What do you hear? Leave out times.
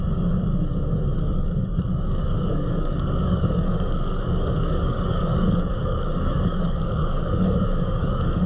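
Eliminator 31 XO Speedster powerboat running steadily at about 70 mph: a continuous, even engine drone at high speed.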